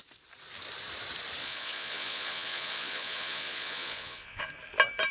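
Small waterfall spilling into a river pool: steady rushing water. Near the end it stops abruptly and a few sharp clinks follow.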